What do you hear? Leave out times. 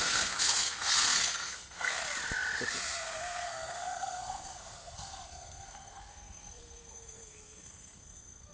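Radio-controlled truck driving and drifting on snow-covered ice: its motor and drivetrain whine up and down with the throttle while the tyres spray snow with a hiss.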